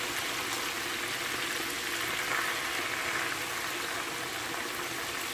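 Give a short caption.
Boiled meat deep-frying in a pan of hot oil.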